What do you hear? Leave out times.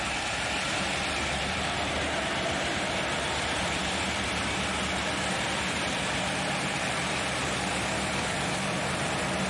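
Diesel-electric locomotive R133 running as it draws a train of passenger carriages in along the platform.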